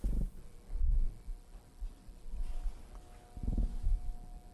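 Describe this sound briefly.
Dull low thuds and knocks of a man walking about and handling a large cutout prop.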